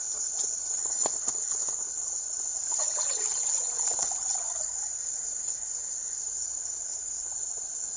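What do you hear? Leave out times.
Steady high-pitched chirring of night insects, crickets.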